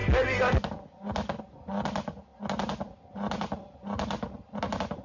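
Jaguar F-Pace engine blipped repeatedly, about once every 0.7 seconds, with the exhaust popping and crackling on each blip.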